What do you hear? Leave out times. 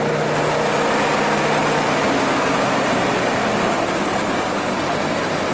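Bizon Rekord Z058 combine harvester running at work, cutting and threshing oats: a steady mechanical din of its diesel engine and threshing drum.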